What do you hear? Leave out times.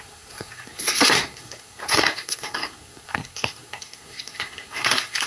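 Plastic exercise wheel spinning and rattling as a sugar glider runs in it, with the light clicks of its claws.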